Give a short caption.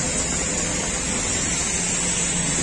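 Steady industrial machinery noise with a faint, even hum running through it.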